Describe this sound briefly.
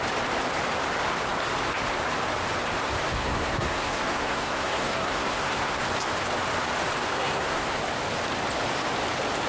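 Steady rain from a tropical-storm thunderstorm, falling and splashing on surfaces, with a few sharper drop ticks.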